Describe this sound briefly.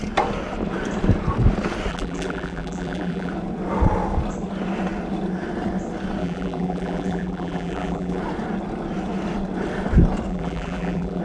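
2020 Specialized Fuse 27.5+ mountain bike ridden along a dirt singletrack trail: steady rolling and drivetrain noise with a few sharp knocks from bumps.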